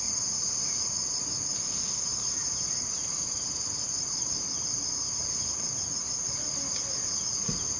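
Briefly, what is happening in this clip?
A steady, high-pitched chorus of insects trilling without a break.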